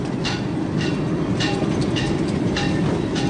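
Wind buffeting the microphone in a steady rumble, with yacht rigging knocking and ringing against masts about six times, roughly every half second or so.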